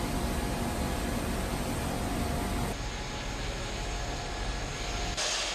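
A high-pressure jet wash running: a steady pump hum under the hiss of the water jet spraying the back of a bus. The sound changes abruptly about two and a half seconds in, and a brighter burst of spray hiss comes about a second before the end.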